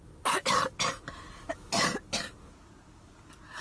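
A woman coughing: a run of about five short coughs over the first two and a half seconds, the strongest about two seconds in, followed by a quieter stretch.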